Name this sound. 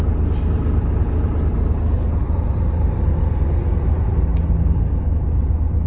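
truck engine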